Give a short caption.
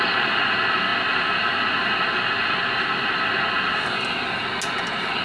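Ten-Tec Jupiter 538 receiver's audio giving a steady hiss of static and band noise as it is tuned across empty frequencies in AM mode, with faint steady tones under the hiss.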